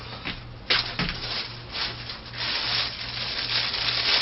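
A plastic bag rustling and crinkling as it is handled, louder in the second half, after a couple of small knocks about a second in. A low steady hum runs underneath.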